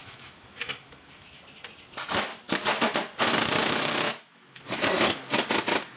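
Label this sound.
impact wrench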